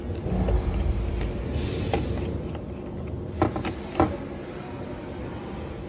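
Hands handling a circuit board in a hard plastic housing as it is freed from its screws and lifted out: a few light ticks and scrapes, and two sharp clicks about a second apart near the middle, over a steady low background noise.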